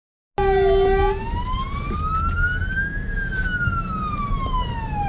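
Fire engine siren wailing, slowly rising and falling in pitch, heard from inside the cab over the truck's engine and road rumble. It starts abruptly about half a second in, together with a brief steady tone that stops about a second later.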